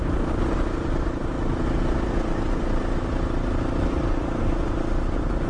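Kawasaki KLR650's single-cylinder engine running steadily at a highway cruise of about 46 mph, under a heavy low rumble of wind and road noise.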